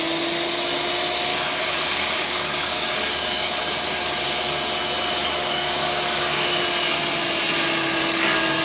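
Makita MLT100 table saw motor running at full speed with a steady whine. It shuts off near the end.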